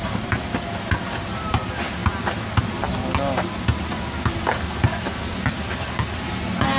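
A ball being struck or bounced over and over in an even rhythm, about two sharp impacts a second, with faint voices in the background.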